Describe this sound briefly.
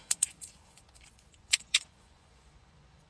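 Sharp plastic clicks and taps as makeup is handled: a lip liner pencil is put down and a lip gloss tube is twisted open and its wand pulled out. There are about six clicks.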